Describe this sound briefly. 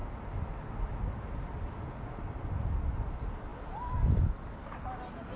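Wind buffeting the microphone as a low, uneven rumble.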